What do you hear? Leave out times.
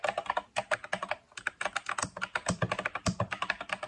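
Typing on a Lofree 1% mechanical keyboard: a steady stream of rapid key clicks.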